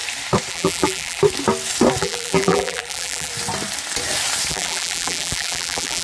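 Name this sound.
frying food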